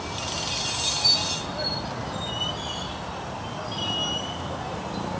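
Busy city-junction traffic: a steady rumble of motorcycle and car engines with people's voices in the background, and a brief high-pitched squeal about half a second in.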